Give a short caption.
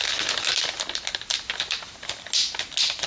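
Dried shiitake slices rattling and crackling as they are handled and packed into a plastic zipper bag, the bag crinkling.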